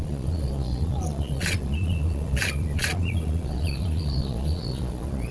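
Steady low outdoor rumble with faint, short bird chirps scattered throughout, and three sharp clicks close together about one and a half to two and a half seconds in.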